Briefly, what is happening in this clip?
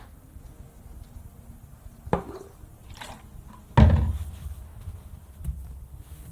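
Plastic water bottle being handled while watering plants: about six sharp knocks and low thumps.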